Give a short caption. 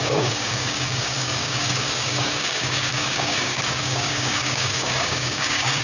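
Chicken wings sizzling as they fry in a nonstick pan.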